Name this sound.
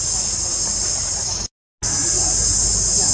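insects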